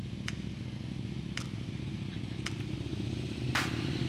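Steady low outdoor rumble with four short sharp clicks, about a second apart.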